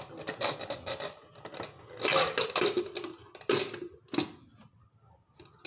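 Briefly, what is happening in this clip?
Metal pressure cooker being closed.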